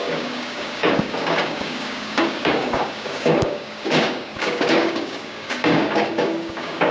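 A metal elbow pipe on a Cummins 4BT diesel engine being wrenched back and forth to work it loose: a string of uneven metal-on-metal scrapes and knocks, some with a short squeak, about one or two a second.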